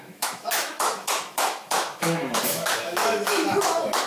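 A small group clapping in a small room, a thin run of sharp handclaps about four a second, with voices under them.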